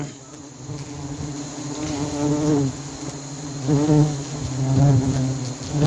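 Swarm of giant honeybees buzzing around their exposed comb. It is a steady low hum that swells louder several times as bees fly close.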